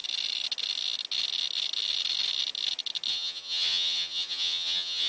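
Radiation Alert Inspector Geiger counter clicking so fast that the clicks run together into a steady, high-pitched chatter. The rapid rate is the sign of a high reading, about 13 to 14 microsieverts per hour.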